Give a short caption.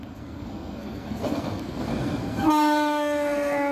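Indian Railways express train passing through a station.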